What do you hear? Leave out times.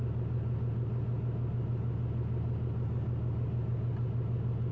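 Fishing boat's engine running steadily underway, a constant low drone with a deep hum and no change in speed.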